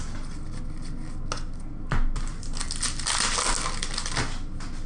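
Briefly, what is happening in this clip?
Upper Deck hockey card pack wrappers being torn open and crinkled by hand, in several loud bursts of tearing and rustling, with small clicks of cards being handled between them.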